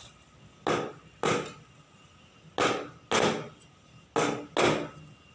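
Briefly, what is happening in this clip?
Steel cake tin full of batter knocked down onto a hard floor, about eight knocks in loose pairs, each with a short ring. The tapping brings air bubbles up out of the cake batter before baking.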